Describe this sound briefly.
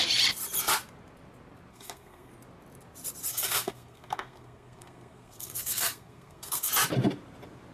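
Cordless drill running in a series of short bursts with pauses between, drilling and driving screws into a wooden drawer front to mount a drawer pull.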